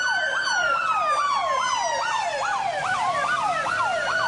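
Emergency vehicle sirens sounding together: one slow wail that falls gradually and rises again about three seconds in, overlaid by a fast falling sweep repeating about three times a second.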